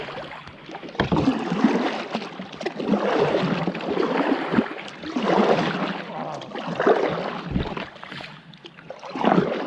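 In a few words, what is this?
kayak paddle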